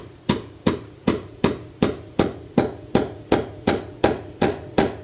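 Hammer blows on the steel pin of a concrete strike anchor, driving the pin in to expand and set the anchor in the floor. The strikes come in a steady rhythm of about three a second, each a sharp metallic hit with a brief ring.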